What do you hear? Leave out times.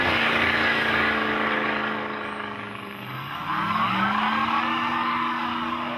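2004 Ford F250's Power Stroke diesel V8, breathing through Flowmaster Pro Series mufflers, revs up and is held at high revs in a burnout while the rear tires spin and screech.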